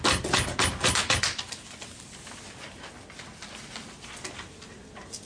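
A few people rapping their knuckles on desks in a quick run of knocks for about two seconds: the desk-knocking applause of a debate round after a speech. Then only faint scattered clicks and paper rustles.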